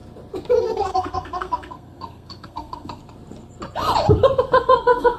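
Baby laughing: a short laugh about half a second in, then from about four seconds in a loud, quick run of belly laughs.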